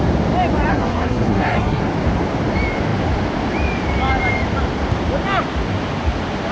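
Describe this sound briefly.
Ocean surf breaking and washing up a sandy beach, a steady rush of waves.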